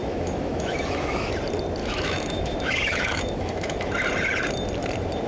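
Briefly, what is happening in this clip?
Spinning fishing reel being cranked in short spurts while a fish is played on the line, over a steady low background rush.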